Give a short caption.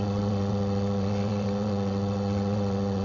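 Bezzera Duo espresso machine's pump humming steadily as a single-cup espresso shot runs into the cup, with the one-cup button's volume being programmed.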